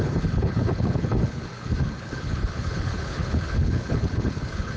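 Gusty wind buffeting the microphone: a loud low rumble that rises and falls irregularly, with a faint steady high hum underneath.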